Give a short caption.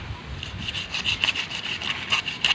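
Knife blade scraping the scales off a large carp in quick, repeated rasping strokes.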